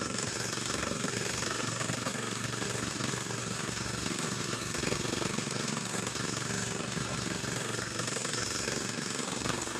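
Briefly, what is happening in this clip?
An engine running steadily at an even speed, with a fast, regular knocking beat.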